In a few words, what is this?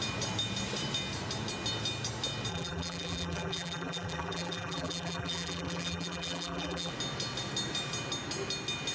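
freight train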